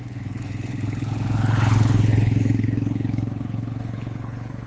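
A passing road vehicle's engine, running with a steady low hum that swells to its loudest about two seconds in and then fades away.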